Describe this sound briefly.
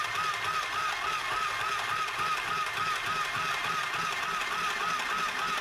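Battery-powered mini portable sewing machine running steadily, its small motor whirring and the needle stitching through paper at an even, rapid rhythm.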